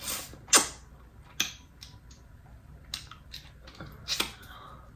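Eating sounds: scattered sharp, wet mouth clicks and smacks as a bite of food held to the lips is bitten and chewed.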